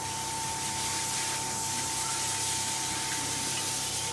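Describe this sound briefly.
4WD electric RC buggies running on a carpet track: a steady hiss of motors and tyres.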